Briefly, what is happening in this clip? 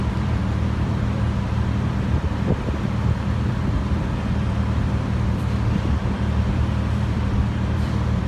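Heavy construction machinery engine running steadily, a low even hum under a wash of wind noise.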